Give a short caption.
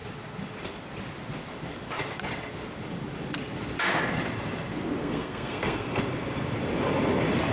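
A yellow JR West electric multiple-unit train passes close by, its wheels clacking over rail joints.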